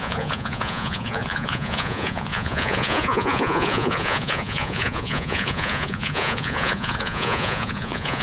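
European badgers crunching peanuts amid many quick clicks of chewing, with a louder growl about three to four seconds in as they jostle over the food.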